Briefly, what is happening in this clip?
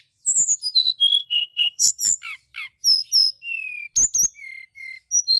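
A male tledekan gunung, a Cyornis blue flycatcher, singing a long run of quick, varied whistled phrases and rapid trills, broken by a few short pauses.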